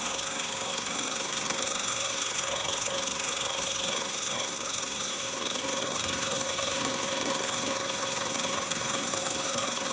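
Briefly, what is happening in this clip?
Davies Charlton toy hot air (Stirling-type) engine running steadily at speed, its flywheels spinning, with a steady hiss over the mechanical running.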